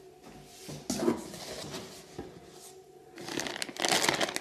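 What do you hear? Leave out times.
Plastic wrapping crinkling and rustling as plastic-wrapped coilover shocks are handled in a cardboard box.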